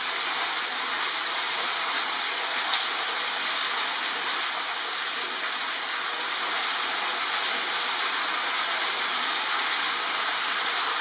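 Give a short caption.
Steady, even rushing noise like flowing water.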